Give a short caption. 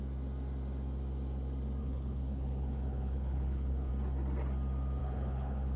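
Kubota compact tractor's diesel engine running steadily as the tractor drives closer under load, growing gradually louder.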